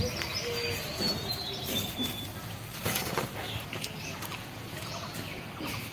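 Woven plastic cement sack rustling and crackling as manure is shaken out of it over a seedling, loudest about two and a half seconds in, with birds chirping in the background.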